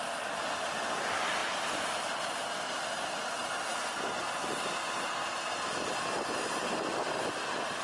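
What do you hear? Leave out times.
Maxxi Bimo crawler rice combine harvester running steadily while it cuts and threshes standing rice.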